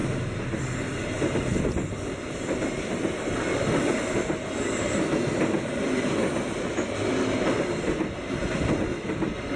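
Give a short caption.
A diesel-hauled passenger train, led by a GE CC206 locomotive, passes at speed.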